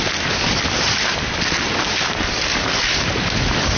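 Footsteps crunching through dry leaf litter on a woodland path at a brisk walking pace, about two to three steps a second, over wind and handling rumble on the microphone.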